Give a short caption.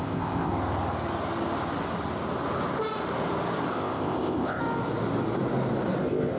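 Buses and trucks passing on a highway, engines running and tyres on the road.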